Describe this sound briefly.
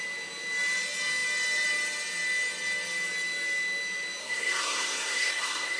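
Walkera QR Spacewalker micro octocopter flying, its eight small 0720 motors and rotors giving a continuous high whine. The pitch rises and falls and the whine swells louder several times as the throttle changes.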